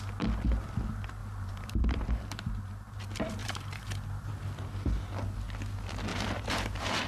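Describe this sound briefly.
IKEA mesh bath loofahs squeezed by hand in a plastic tub of soapy water: wet squelching with crackling foam.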